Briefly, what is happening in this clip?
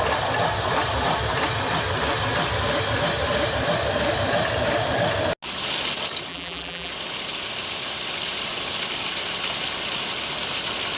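Traditional water-powered stone flour mill running: the turning millstone and its wooden grain feeder make a loud, steady rumbling clatter.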